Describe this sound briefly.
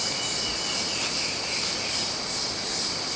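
Tropical rainforest ambience: a steady high insect drone.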